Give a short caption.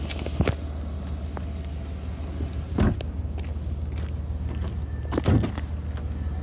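A 2022 Chevrolet Blazer's doors being handled: small clicks and knocks.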